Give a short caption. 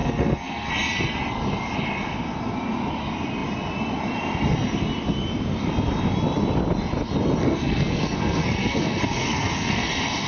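Air ambulance engines running loud and close, with whines rising slowly in pitch over the steady roar.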